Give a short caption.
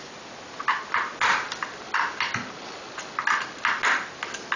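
Irregular sharp metallic clicks and taps, many in small clusters, as a self-impression decoding tool is fitted and worked in an open Auno 6+6 lever safe lock.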